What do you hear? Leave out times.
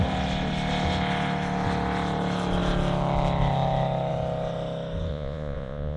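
Valach VM-250 five-cylinder radial engine of a half-scale RC biplane running at flying power as the plane passes low.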